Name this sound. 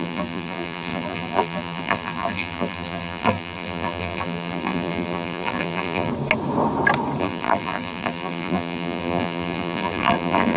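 thunder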